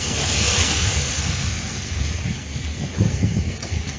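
Low rumble of a car rolling slowly, heard from inside the cabin, with a rushing hiss that swells in the first second or so and then fades.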